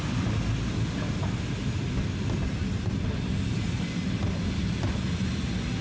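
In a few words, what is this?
passenger train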